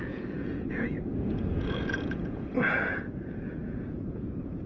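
Steady low rumble of wind on the microphone, broken by a few short louder sounds about one, two and three seconds in, the last the loudest.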